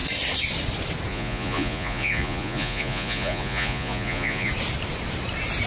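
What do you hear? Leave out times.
Light clinks and taps of a steel bowl and rustling of a collapsible mesh umbrella fish trap as it is baited by hand.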